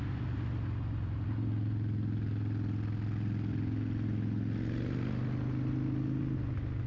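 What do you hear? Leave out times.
Harley-Davidson Sportster XL1200L's 1200 cc V-twin running under way, heard from the rider's seat with wind noise over the microphone.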